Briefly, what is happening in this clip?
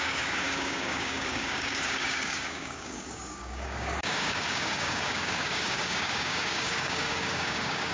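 Heavy earthmoving machinery running, a steady diesel engine and machine noise.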